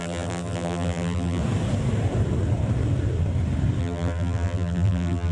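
Jet engines of an F/A-18 Hornet on its takeoff run: a steady rushing rumble, heaviest in the deep range, that grows gradually louder.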